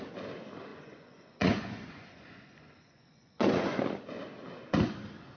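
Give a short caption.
A nine-shot consumer fireworks cake firing.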